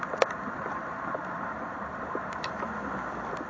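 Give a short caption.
Footsteps over rubble in a derelict building: a few sharp knocks and crunches.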